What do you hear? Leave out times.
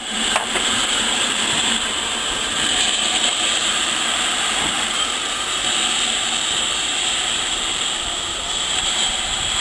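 Steam locomotive at close range: a steady rush of steam and working noise that holds at an even level.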